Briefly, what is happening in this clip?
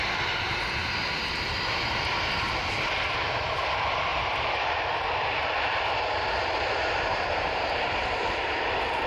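Airbus A330-200's twin Pratt & Whitney PW4170 turbofan engines running loud during the landing rollout just after touchdown: a steady, heavy rush of jet noise with a low rumble underneath.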